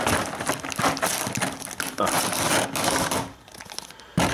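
Clear plastic packaging, a blister tray and the plastic bag around a toy, crinkling and crackling as hands handle it. It dies down about three and a half seconds in, with a single sharp click near the end.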